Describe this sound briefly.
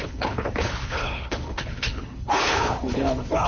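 A man straining and breathing hard through heavy barbell bench-press reps, with drawn-out grunts and a breathy exhale.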